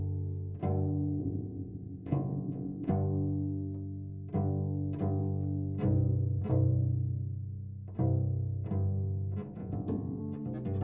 Umeå. Violin makers workshop.
Tuning a cello
26 February 2011, 14:18